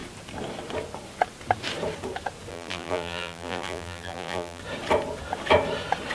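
Cement mixer wheel hub turned back and forth by hand on its axle spindle, its freshly greased bearings giving faint scraping and irregular light clicks. The axle nut is being snugged down by hand to seat the bearings.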